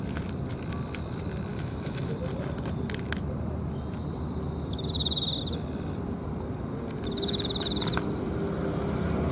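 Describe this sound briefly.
Cats eating dry food from plastic trays, with scattered small crunching clicks, over a steady low hum of traffic.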